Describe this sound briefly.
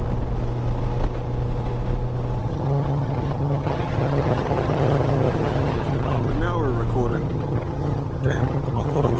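Motorcycle engine running at a steady road speed with wind rush on the microphone, its pitch drifting up and down a little as the speed changes.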